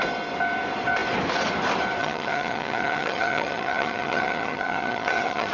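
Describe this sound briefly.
Freight train of loaded tank wagons rolling past close by.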